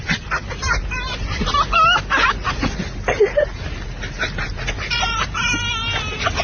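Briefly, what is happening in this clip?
Red foxes chattering and cackling in quick runs of short sharp calls.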